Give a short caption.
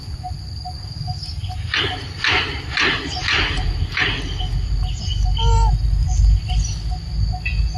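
A macaque biting into the skin of a green mango and chewing.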